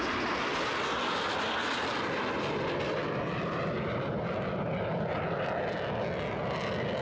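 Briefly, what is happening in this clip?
McDonnell Douglas F-15 Eagle's twin Pratt & Whitney F100 turbofans: a steady high-pitched whine while the jet is still distant.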